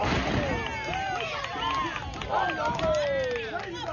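One loud slam on the wrestling ring about a quarter of a second in, as a wrestler's body hits the canvas, followed by onlookers shouting and yelling over each other.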